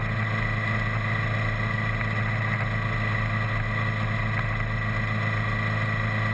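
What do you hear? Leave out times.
Vehicle engine running steadily at road speed, heard from a camera mounted on the vehicle itself.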